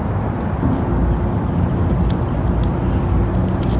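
Steady low outdoor rumble, with a faint hum coming in about a second in and short high chirps or ticks from about two seconds in.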